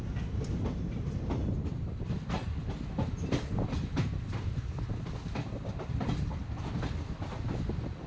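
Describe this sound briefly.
Indian Railways express passenger train running at speed, heard from on board: a steady low rumble with wheels clicking over rail joints.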